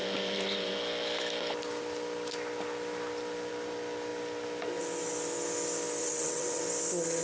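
Steady low electrical hum on an old camcorder recording, made of several fixed tones. About seven seconds in, a louder, slightly wavering hum joins it.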